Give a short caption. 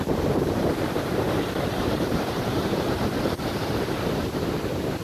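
Black Sea surf breaking and washing up a sandy beach.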